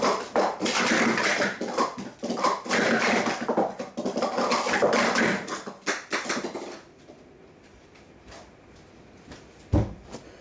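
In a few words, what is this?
stacking cups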